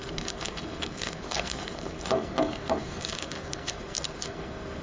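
Clear plastic bag crinkling as a hand handles an egg wrapped in it, with three sharper clicks in quick succession near the middle.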